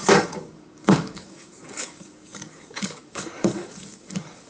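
Clicks, taps and light rustles as a Pokémon collector's tin, its clear plastic insert and trading cards are handled. A sharper knock comes about a second in.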